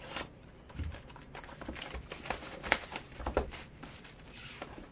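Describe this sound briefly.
A Panini Prizm baseball hobby box being opened and its foil card packs taken out and handled: irregular crinkling and tearing with sharp crackles.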